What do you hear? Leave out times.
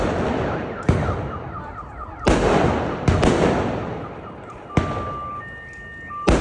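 Diwali fireworks: a ground firework sprays sparks with two loud rushing hisses.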